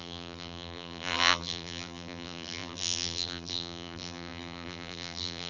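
Blue-and-gold macaw making soft, high squeaky chatter, with one brief, louder rough call about one and a half seconds in.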